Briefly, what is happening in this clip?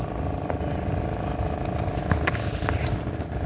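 A motor engine running with a steady hum, slowly growing louder.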